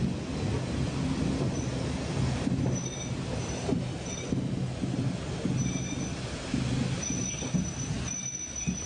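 Heritage railway carriage running slowly along the track with a low rumble from the wheels. A thin, high-pitched squeal from the running gear comes and goes from about one and a half seconds in, then holds nearly steady near the end.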